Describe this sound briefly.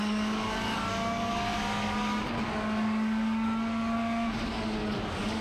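Schnitzer BMW 320 Turbo Group 5 race car's turbocharged four-cylinder engine at racing speed, heard from inside the cockpit. The revs rise and fall through the corners, with several quick dips where the gears change.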